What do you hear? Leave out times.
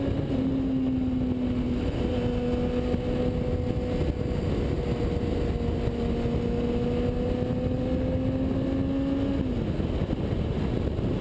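2005 Honda CBR600F4i's inline-four engine accelerating.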